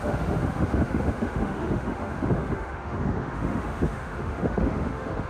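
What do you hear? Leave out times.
A 1998 Bentley Azure convertible on the move.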